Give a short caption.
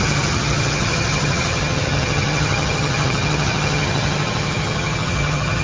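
An engine running steadily at an even speed, with a thin high whine over it.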